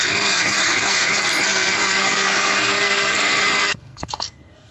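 Electric mixer grinder with a steel jar running at full speed, grinding fried onion, garlic and ginger into a fine paste: a loud, steady motor whine that stops abruptly about four seconds in. A few light clicks and knocks of the jar lid follow.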